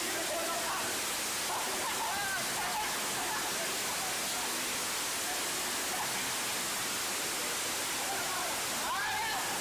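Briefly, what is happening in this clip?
Heavy rain falling in a loud, steady hiss.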